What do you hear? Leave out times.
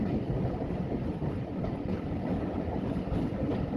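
Class 25 diesel locomotive D7612 hauling its train at steady speed, the wheels clicking over the rail joints over a continuous low rumble.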